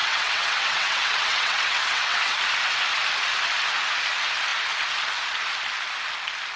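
A large audience applauding steadily, the clapping dying away near the end.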